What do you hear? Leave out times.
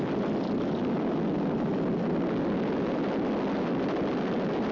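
Wind rushing steadily over the camera microphone on a Suzuki Gixxer SF 155 motorcycle riding at speed, with the bike's running noise mixed in underneath.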